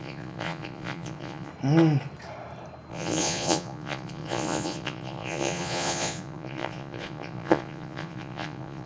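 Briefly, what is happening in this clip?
Close-up mouth sounds of a man chewing a large mouthful of spicy braised monkfish with crunchy bean sprouts and rice: wet chewing with many small smacking clicks and several short, hissy breaths.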